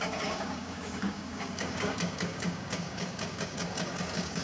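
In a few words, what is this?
hydraulic breaker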